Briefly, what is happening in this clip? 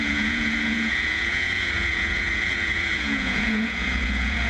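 A 500-class cross kart's engine heard from inside its cockpit, running hard at high revs through a race.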